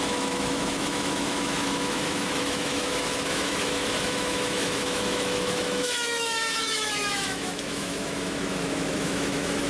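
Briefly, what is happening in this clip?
Feller buncher's disc-saw head and diesel engine running steadily.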